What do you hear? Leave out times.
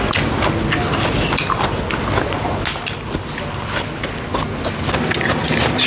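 Close-miked biting and chewing of crisp water apple dipped in sambal, with irregular sharp crunchy clicks.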